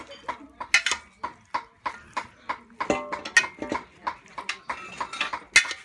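A metal ladle stirring and tossing raw chicken pieces with lemongrass and galangal in a metal pot, knocking and scraping against the pot about three times a second. A few louder clangs ring briefly.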